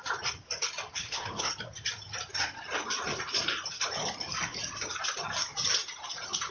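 Hail and rain coming down, hailstones striking the ground, stones and leaves in a dense patter of small sharp ticks over a steady hiss.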